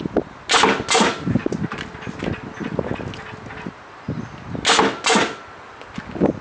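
The air-driven cut-off blade of an automatic tape feed-to-length machine cycling twice. Each cycle is a pair of sharp pneumatic clacks with a hiss of air, about half a second apart, as the blade drops and lifts. Lighter clicks and a faint steady hum come in between.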